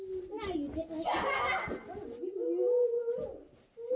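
A child's voice making drawn-out wordless sounds, with a rough noisy burst about one and a half seconds in.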